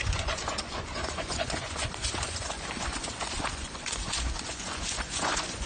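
Footsteps and scuffs on a gravelly dirt path during a walk with a leashed dog: irregular light clicks and crunches, with a low rumble underneath.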